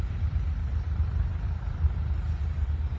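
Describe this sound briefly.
A steady low rumble with little above it, flickering in loudness.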